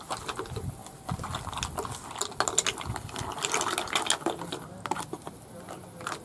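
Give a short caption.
Mussel shells clattering and sliding out of a tray into a pan of boiling liquid, with a fork scraping the tray.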